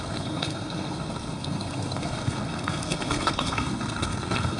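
Beef broth simmering in a pot of spareribs and potatoes: a steady bubbling hiss with scattered small pops, and a sharper click about three and a half seconds in.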